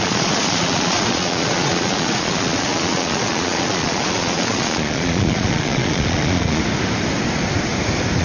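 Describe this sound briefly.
Fast-flowing stream rushing steadily, a constant even roar of white water.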